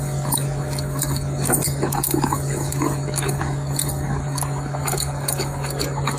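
Horse biting into and chewing a piece of cucumber: irregular crunches, the loudest about a half to two and a half seconds in.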